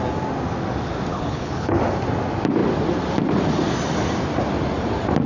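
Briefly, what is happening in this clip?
Aerial firework shells bursting.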